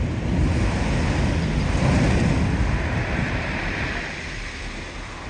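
Rough storm surf breaking against a seafront wall, with seawater washing across the promenade and wind; the surge swells about one and a half seconds in, then eases.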